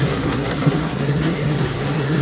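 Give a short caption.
Steady engine and road noise heard from inside a moving vehicle, a low hum that holds even, with a few faint clicks and rattles.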